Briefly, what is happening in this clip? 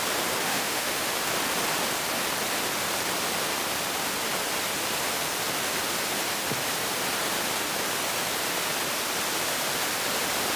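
A steady, even hiss with no rhythm or chuffing.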